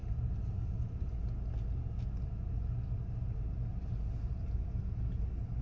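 Car engine idling, heard from inside the cabin as a steady low rumble, with a few faint clicks.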